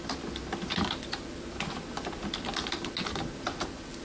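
Computer keyboard typing: faint, irregular key clicks.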